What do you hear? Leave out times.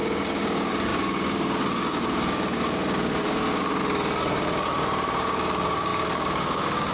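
Fishing boat's inboard engine running steadily, loud and close, with a fast even chugging beat.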